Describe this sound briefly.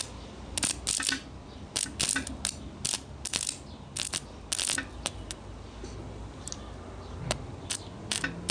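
Homemade transformer wire welder arcing as twisted copper wire ends held in pliers touch the electrode.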